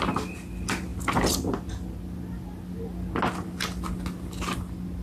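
Light handling noises: a few scattered taps and rustles as a plastic model kit's box and parts are moved about, over a faint steady low hum.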